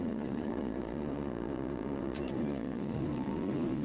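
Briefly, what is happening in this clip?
Manitou telehandler's diesel engine running, heard from inside the cab.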